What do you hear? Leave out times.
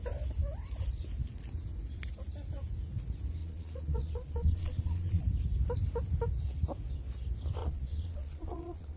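A flock of hens clucking as they forage.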